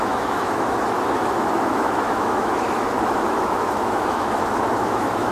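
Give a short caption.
Steady, even outdoor ambience of a tidal bay, a low constant rush with a few faint distant bird calls.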